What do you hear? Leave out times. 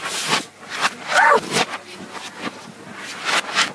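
Girls' voices played backwards, unintelligible, broken up by frequent clicks, rustles and knocks from movement.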